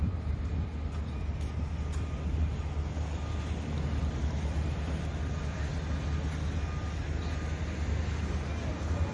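Downtown street ambience: a steady low rumble of road traffic.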